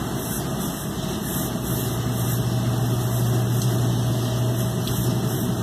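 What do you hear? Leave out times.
Steady low hum with a faint hiss above it: background room noise while the phone is silent.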